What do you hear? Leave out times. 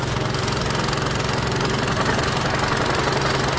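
Small fishing boat's motor running steadily under way, a constant low hum, with a steady rushing noise of water and wind over it.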